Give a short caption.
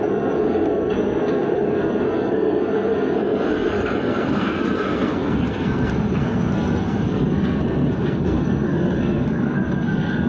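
New York City subway train running along the track with steady rumble and wheel noise.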